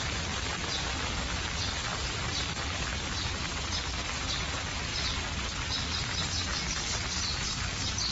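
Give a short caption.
Steady rain falling on the tree leaves and grass. Short, high-pitched ticks are scattered through it.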